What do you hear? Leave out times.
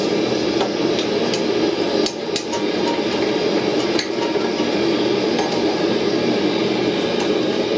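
Blacksmith's hammer striking hot steel on an anvil, repeated blows on the tow-ball hardy swage, over a steady rushing noise. The sound breaks off briefly a few times.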